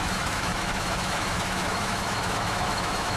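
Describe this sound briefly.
Steady rushing noise of a car driving alongside Union Pacific 844, a 4-8-4 steam locomotive, on the move.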